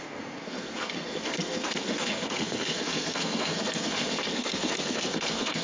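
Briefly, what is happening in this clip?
Jones 104 electric sewing machine stitching through heavy woven webbing.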